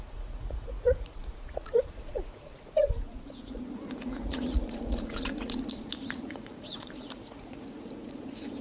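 Swans giving a few short, soft calls, then small splashing and dabbling sounds as a swan feeds with its bill in the water, over a steady low hum.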